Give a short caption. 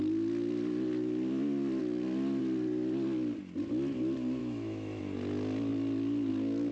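X Pro Templar 250's air-cooled single-cylinder four-stroke engine running under load on a dirt trail, its pitch wavering with the throttle.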